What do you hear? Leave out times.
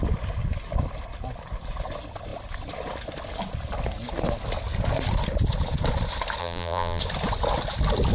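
A pair of bullocks pulling a plough through a flooded paddy field.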